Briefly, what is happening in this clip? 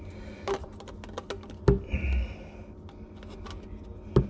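White plastic PVC drain fittings and tools being handled under a sink: scattered knocks and clicks.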